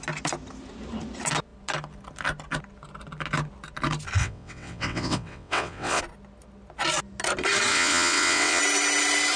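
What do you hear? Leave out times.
Sharp knocks and clicks of metal parts being handled.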